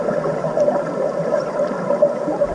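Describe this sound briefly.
Steady underwater drone of a boat's motor and propeller carried through the water, with several held tones over a low hum.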